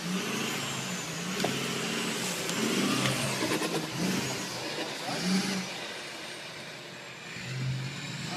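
Off-road pickup truck engine revving in bursts, rising and falling as the truck is driven over rough dirt, with scattered knocks and clatter from the truck.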